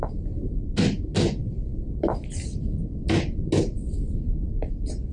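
Sharp knocks on a blue footlocker-style trunk as it is shown to be solid: two quick pairs of knocks about two seconds apart, with a few lighter taps between.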